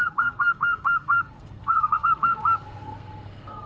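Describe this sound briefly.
Female zebra dove (perkutut) calling for a male.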